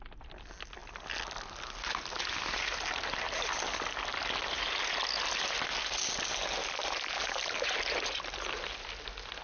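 A cherry being slowly crushed in a small metal bench vise, its skin and flesh giving a dense crackle of tiny clicks and wet pops as juice is forced out at the stem. The crackle builds from about a second in and eases near the end.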